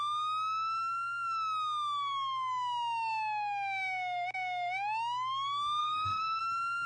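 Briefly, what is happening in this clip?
Police siren in a wail: the pitch rises quickly.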